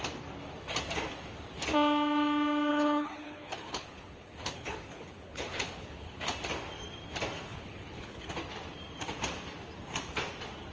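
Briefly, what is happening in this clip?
Indian Railways passenger coaches rolling past, their wheels clacking in a steady rhythm over the rail joints.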